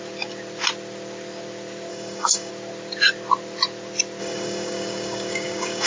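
Computer mouse clicking: a handful of sharp, isolated clicks at uneven intervals, over a faint steady hum.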